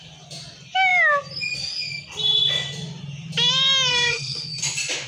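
Domestic cat meowing twice: a short falling meow about a second in, and a longer meow that rises and falls about halfway through.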